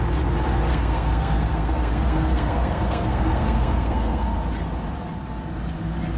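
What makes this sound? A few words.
diesel locomotive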